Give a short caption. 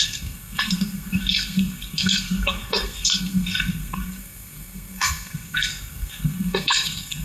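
Flarp noise putty squished and pressed with fingertips on a board: faint, irregular wet squelches and crackly clicks. The putty is soft but too wet, with a broken-up, scrambled-egg texture.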